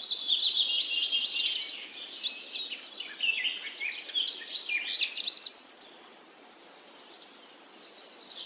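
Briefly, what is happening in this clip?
Birds singing and calling: a busy run of varied chirps, whistles and rising and falling trills.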